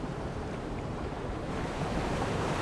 芹壁村, Beigan Township - Sound of the waves
Sound of the waves, Small port, Pat tide dock
Zoom H6 +Rode NT4